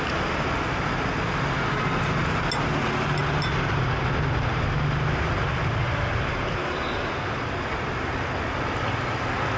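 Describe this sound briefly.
Street traffic.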